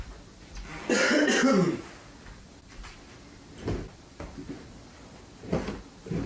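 A man's loud cough, about a second in, followed by a few much softer short sounds as he sits down on a couch.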